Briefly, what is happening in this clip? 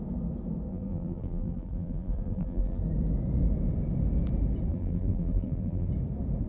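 Airbus A319 cabin during the takeoff roll: the CFM56 jet engines spool up to takeoff thrust.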